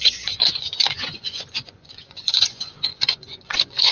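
Small scissors snipping through paper in a series of short, irregularly spaced snips.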